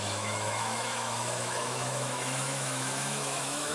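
Mitsubishi Pajero's engine running hard under load, at a fairly steady pitch, as it drives up a steep muddy slope.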